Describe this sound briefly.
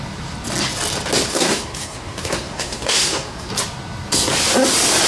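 Packing tape being cut and pulled off a foam shipping box: scattered scrapes and knocks.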